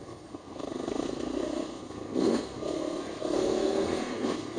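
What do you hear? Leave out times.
Dirt bike engine running along a trail, the throttle opening and closing so the sound swells and eases.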